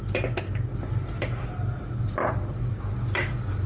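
A metal spoon clicking against a steel mixer-grinder jar as cornflour is spooned in: several sharp, separate clinks, the loudest about two and a half seconds in, over a faint low hum.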